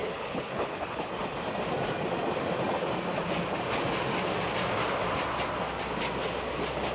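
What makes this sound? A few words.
train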